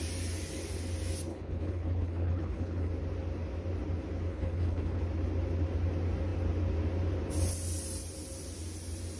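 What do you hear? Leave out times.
SATA 4000 RP spray gun hissing as it lays clear coat on a car body, over the steady low hum of the paint booth's air handling.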